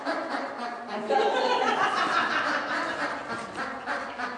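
Several people chuckling and laughing, with some indistinct talk, loudest from about a second in.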